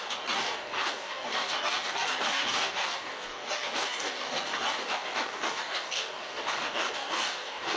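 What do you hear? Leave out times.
Peel-and-stick backsplash sheet being peeled from its paper backing and smoothed onto the wall, a continuous irregular crackling and rustling of adhesive vinyl and paper.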